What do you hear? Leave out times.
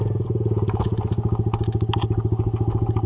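Kawasaki KLT 110 three-wheeler's small single-cylinder four-stroke engine running as it is ridden, revving up and down.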